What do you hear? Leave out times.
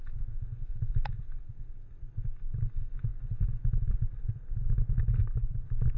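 Norco Torrent mountain bike riding fast down a dirt singletrack: the frame and parts rattle over the rough trail and wind rumbles on the microphone, with a few sharp knocks as the wheels hit bumps.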